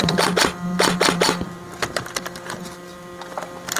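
Battery-powered airsoft guns firing: two short rapid bursts of sharp cracks in the first second and a half, then a couple of single shots near the end.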